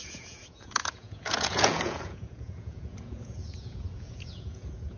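A clear plastic tray of cat food being handled and set down on asphalt: a sharp click about a second in, then a short, loud plastic rustle, over faint street background.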